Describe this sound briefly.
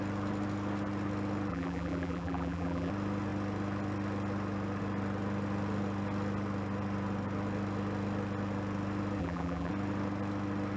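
Craftsman walk-behind lawn mower's single-cylinder engine running steadily at constant speed. Its crankcase is overfilled with oil by about three-quarters of an inch, which the owner suspects is making it smoke.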